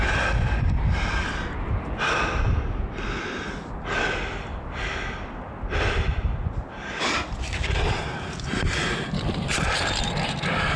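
A climber's heavy breathing: a string of short, irregular breaths through the mouth, with a few sharp scrapes of hands and shoes on granite in the second half.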